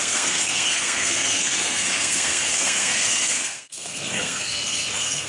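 Dense, steady din of many chicks peeping in a poultry shed, broken by a brief dropout about three and a half seconds in, after which individual bird calls stand out.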